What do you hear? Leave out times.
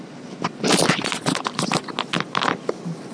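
Handling noise of a clip-on lapel microphone being fastened to a jacket: irregular close-up clicks, scrapes and fabric rustle in two clusters, ending in a short rustle.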